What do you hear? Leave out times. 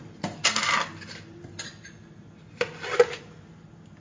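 A kitchen utensil knocking and scraping in a glazed bowl as its contents are mixed: clusters of irregular clinks and taps with a few short pauses.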